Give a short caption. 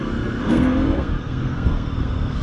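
KTM 350 EXC-F single-cylinder four-stroke dirt bike engine running under way, the revs rising and falling with the throttle.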